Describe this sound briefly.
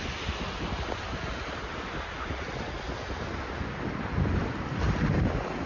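Wind blowing hard and buffeting the microphone.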